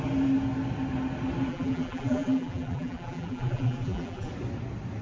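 Waratah B set electric train's IGBT-VVVF traction inverter humming with a steady tone that sags slightly in pitch and fades about four and a half seconds in as the train slows, over the low rumble of the carriages rolling past.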